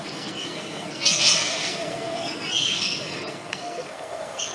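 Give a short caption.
Birdsong.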